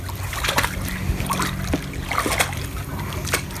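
A dog wading in shallow lake water, its legs making small, scattered splashes and sloshes, over a steady low hum.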